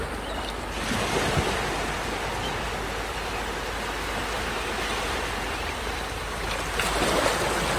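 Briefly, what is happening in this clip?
Small waves breaking and washing up onto a sandy beach, the surf swelling louder and easing off in several surges.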